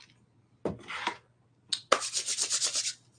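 A close rubbing or scratching noise: a short knock, then a rapid run of scrapes lasting about a second.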